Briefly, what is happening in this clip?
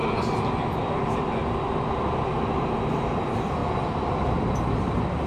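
Steady running noise inside a Kawasaki Heavy Industries C151 metro train's motor car: wheels on rail and traction motor noise from its GTO-VVVF drive.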